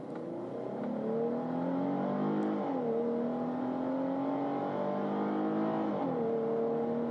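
Dodge Charger V6 engine at full-throttle acceleration, heard from inside the cabin. The revs climb steadily and drop sharply twice, about two and a half and six seconds in, as the automatic transmission upshifts.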